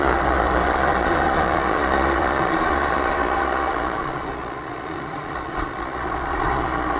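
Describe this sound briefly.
A John Deere tractor's diesel engine running steadily as the tractor drives over the silage pit, rolling the grass.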